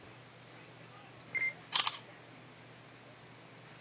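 Samsung Galaxy S2 camera taking a picture: a short beep about one and a half seconds in, then the phone's shutter-click sound about half a second later.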